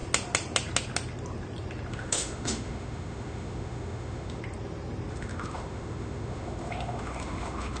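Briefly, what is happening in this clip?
A steel spoon tapping rapidly against a stainless-steel mesh strainer.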